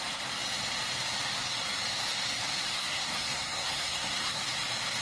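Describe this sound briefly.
AgustaWestland HH-101A Caesar helicopter running at ground idle, its turbine engines giving a steady hiss with a faint whine that does not change.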